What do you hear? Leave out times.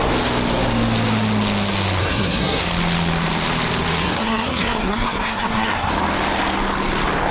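Avro Lancaster bomber's four Rolls-Royce Merlin piston engines running as it flies past low overhead.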